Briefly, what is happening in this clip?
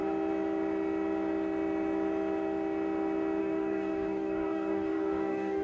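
Cargo crane's hoist machinery running with a steady, multi-toned whine, heard from inside the operator's cab, as it lifts a container out of a ship's hold.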